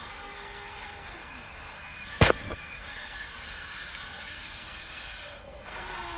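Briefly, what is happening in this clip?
Electric motors of a Huina RC excavator whining as the boom, arm and bucket move, the steady whine stopping, restarting and shifting pitch in steps.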